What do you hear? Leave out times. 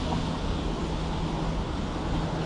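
Road traffic going by.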